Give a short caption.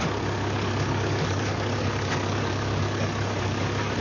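Mahindra Yuvo 575 DI tractor's four-cylinder diesel engine running steadily while the tractor drives, heard close up from the driver's seat.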